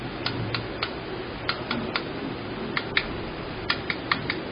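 Light fingertip taps on the glass touchscreen of a FNIRSI-1013D tablet oscilloscope, about a dozen short clicks in quick groups of two to four, over a faint steady hiss.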